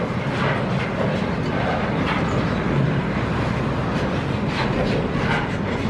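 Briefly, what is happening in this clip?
Freight train of loaded double-deck car-carrier wagons rolling past: a steady rumble of steel wheels on rail with scattered clacks as wheels cross rail joints.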